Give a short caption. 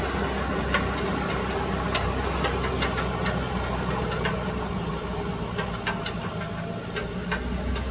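JCB backhoe loader's diesel engine working under load as the front bucket pushes soil, a steady low engine note.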